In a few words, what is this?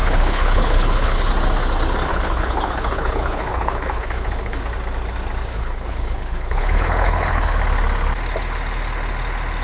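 truck engine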